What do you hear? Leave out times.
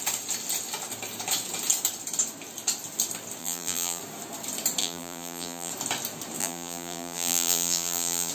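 Egg-dipped, cornflour-coated milk cake pieces deep-frying in a pan of hot oil, sizzling steadily with many small crackles as pieces are lowered in one by one.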